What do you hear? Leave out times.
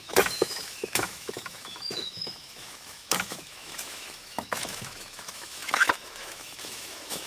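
Dry leaves and twigs crackling and snapping in an irregular run of sharp cracks, with a few louder snaps.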